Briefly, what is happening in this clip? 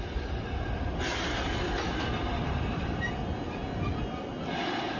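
Chichibu Railway 7000 series electric train (ex-Tokyu 8500 series) pulling into a station. Its wheels clack over the rail joints, growing louder as the cars pass close by.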